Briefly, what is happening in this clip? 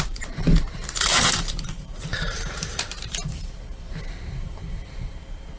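Wrapper of a Panini Revolution basketball card pack being torn open by hand: a few short crinkles.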